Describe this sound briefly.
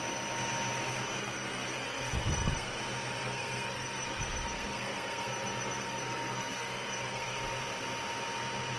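CNC milling machine running with its spindle on: a steady mechanical hum with a faint high whine.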